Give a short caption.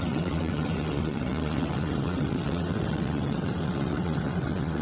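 Outrigger fishing boat's engine running steadily under way, a loud, even drone.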